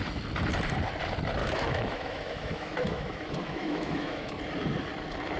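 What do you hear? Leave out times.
Mountain bike riding over rocky singletrack: steady tyre noise on the dirt, broken by frequent clatters and knocks as the wheels hit stones and the bike rattles.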